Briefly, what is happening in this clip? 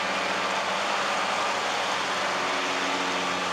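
John Deere 6170M tractor's six-cylinder diesel running under load while mowing grass with its mower conditioner, a steady engine drone mixed with the dense whirr of the cutting rotors. It passes close.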